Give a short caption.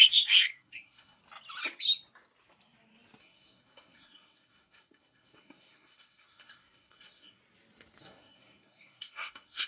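Javan mynas (jalak kebo) squabbling in an aviary.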